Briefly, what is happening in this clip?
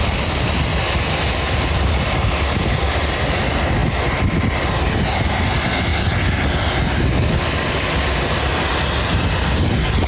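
Twin rear-mounted turbofan engines of a business jet running loud and steady as it taxis close by: a dense rush with a thin, steady high whine on top.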